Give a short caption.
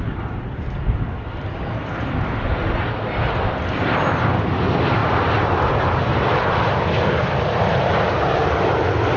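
Jet airliner landing.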